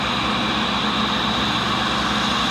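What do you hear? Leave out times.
Tool and cutter grinder running steadily, its diamond cup wheel spinning while a tiny carbide cutter is held against it by hand to grind a small radius on the cutter's nose.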